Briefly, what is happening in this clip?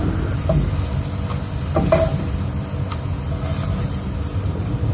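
Beaten eggs frying in oil in a nonstick wok, a steady sizzle, while a plastic spatula stirs and scrapes them, with scattered taps of the spatula against the pan.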